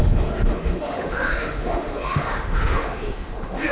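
Distant shouts of footballers calling to each other across an outdoor pitch during a set piece, with low rumbling thumps in the first second.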